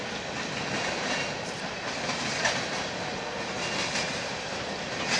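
Empty coal cars of a BNSF unit train rolling over a railway bridge: a steady rumble of steel wheels on rail with sharp clicks over the rail joints, loudest about two seconds in and again near the end.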